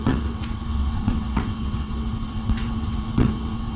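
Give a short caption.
Diamond-painting drill pen pressing resin drills onto the canvas: about five light clicks at uneven intervals.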